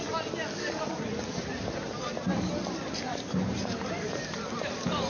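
Busy pedestrian street ambience: many people talking and walking, footsteps on stone paving, with a few louder knocks around the middle.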